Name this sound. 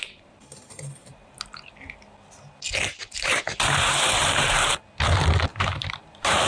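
deep frying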